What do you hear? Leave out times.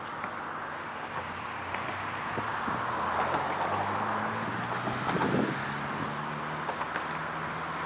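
Road traffic passing on a bridge.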